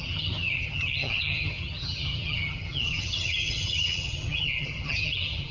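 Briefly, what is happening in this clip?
Many birds chirping and calling at once in a dense, unbroken chorus of short, overlapping high calls, over a faint steady low hum.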